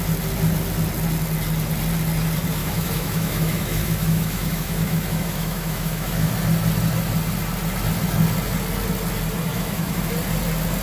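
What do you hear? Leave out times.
Chevrolet 350 small-block V8 idling steadily.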